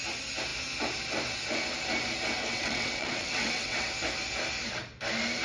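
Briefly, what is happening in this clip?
Cordless drill driving a screw through J-channel into the wall.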